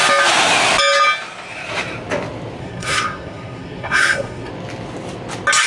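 Portable band saw cutting through steel angle iron, the motor and blade noise stopping abruptly with a clunk about a second in. Then several clinks and clanks with a short metallic ring as the cut steel angle pieces are handled.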